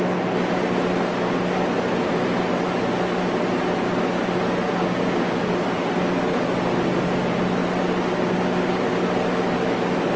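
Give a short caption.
Steady ventilation hum with a low, even tone underneath.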